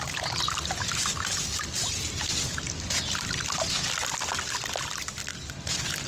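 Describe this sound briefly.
Hands swishing water in a plastic basin around a soaking, gritty block, with a steady rhythm of soft swishes.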